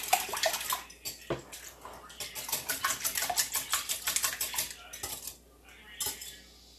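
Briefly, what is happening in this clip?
Wire whisk beating liquid egg, milk and oil in a glass batter bowl: rapid clicking and clattering of the wires against the glass.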